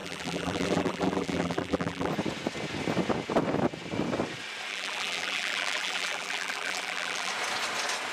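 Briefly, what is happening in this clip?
Tomcar off-road vehicle driving over a rough desert dirt track: irregular rattling and knocking from the vehicle over the bumps, mixed with wind and tyre noise.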